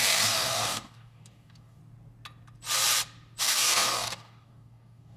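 Cordless electric ratchet running in three bursts: one of about a second, then two shorter ones close together. It is driving the clutch pressure plate bolts down until they stop.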